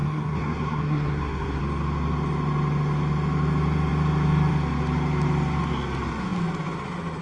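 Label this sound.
garbage truck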